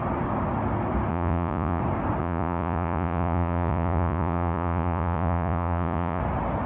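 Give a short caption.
Road traffic.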